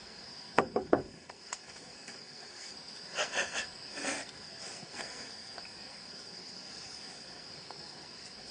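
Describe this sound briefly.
Night insects chirring in one steady high, thin tone.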